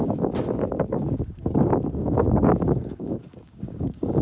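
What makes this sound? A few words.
footsteps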